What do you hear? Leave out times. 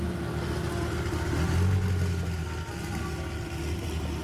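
SSC Tuatara hypercar's twin-turbo V8 running at low speed as the car creeps along.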